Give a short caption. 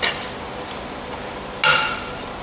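Large drill bit turned by hand against the back of freshly drilled holes in thin aluminium sheet, deburring them: faint, irregular metallic clicks and short scrapes.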